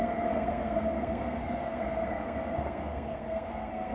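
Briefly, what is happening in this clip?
A train running on the track, a steady rumble with a held whine on top, slowly fading away.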